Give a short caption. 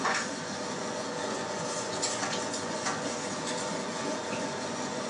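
Electric meat grinder with an 8 mm plate running with a steady motor hum while it minces lean pork.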